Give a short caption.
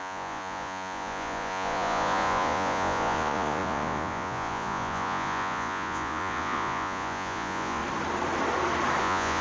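Road traffic passing: cars swell and fade one after another over a low rumble.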